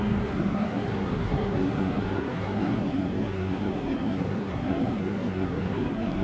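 Steady low hum with a faint droning tone from a passenger train standing at a station platform, its machinery running at idle.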